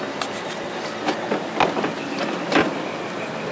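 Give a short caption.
A plastic headlight assembly knocking and scraping against the truck's front-end panels as it is worked into its opening, with a handful of sharp knocks at irregular intervals.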